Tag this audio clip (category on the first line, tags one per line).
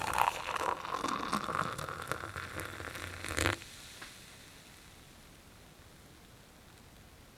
Sound effects > Human sounds and actions
beverage
drink
filling
glass
liquid
pouring
splash
water